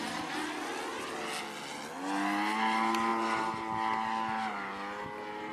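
Motor of a Taxi 2400 radio-controlled model airplane in flight, running with a steady propeller drone. About two seconds in, the note rises and gets louder, holds, then falls away near the end.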